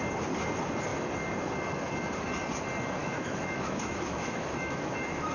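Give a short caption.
Freight train of tank cars and covered hopper cars rolling steadily past: a continuous rumble of steel wheels on rail, with faint steady high-pitched tones above it.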